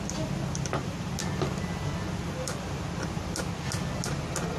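A dozen or so small, sharp, irregular ticks and scratches as a blade is scraped across the contacts of a keypad phone's display ribbon cable to clean them, over a steady low hum.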